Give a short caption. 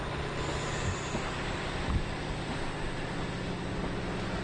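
KiHa 40 diesel railcar heard from inside the car while under way: the diesel engine's steady drone over rail and wheel running noise.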